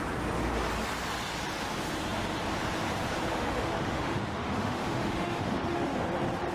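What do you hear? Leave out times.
Street traffic on a rain-wet road, with a steady hiss of tyres on wet asphalt.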